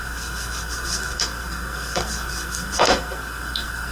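Knife cutting raw beef on a plastic cutting board: a few light clicks, and one sharper knock of the blade on the board about three seconds in.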